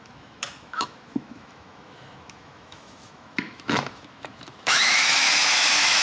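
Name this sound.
food chopper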